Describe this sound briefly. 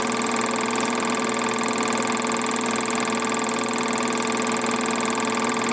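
8mm film projector running steadily: a constant mechanical drone of motor and film transport with a steady hum that does not change.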